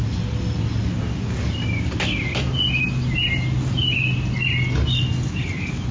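A small songbird singing a quick run of short chirping notes, about eight or nine, over a steady low hum of background noise, with a few faint knocks.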